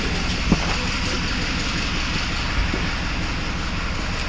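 A steady engine-like running noise, with one short knock about three-quarters of a second in.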